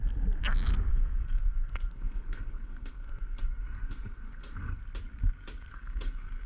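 Sea water sloshing and gurgling around a GoPro in its waterproof housing, at the surface and then underwater: a muffled low rumble with a scatter of sharp clicks.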